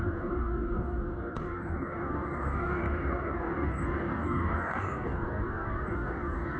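Inside a BKM-321 trolleybus: a steady low rumble and hum with a constant drone-like tone from the vehicle's electrical equipment, and a single sharp click about a second in.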